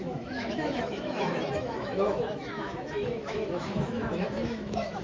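Many people talking at once: the chatter of a crowd of party guests, several voices overlapping.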